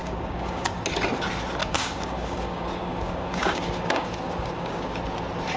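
Orange plastic toy race-track pieces being handled and snapped onto a plastic tower: several sharp plastic clicks and knocks over a steady background hiss and hum.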